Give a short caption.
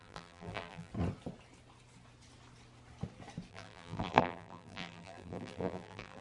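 A Great Dane gnawing and chewing a raw deer shank on a tile floor.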